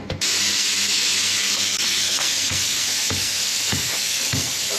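Food hitting hot mustard oil in a kadai: a loud, steady sizzle starts suddenly about half a second in. A ladle stirring knocks against the pan about every half second.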